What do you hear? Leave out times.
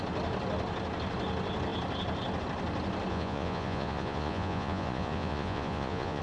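An engine running steadily at a constant speed.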